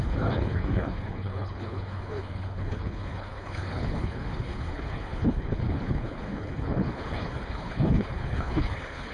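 Wind buffeting the microphone over the wash of waves surging through kelp against the pier, with a low steady hum for the first few seconds and a couple of brief low bumps later on.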